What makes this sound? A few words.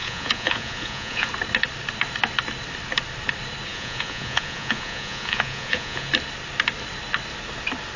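water drips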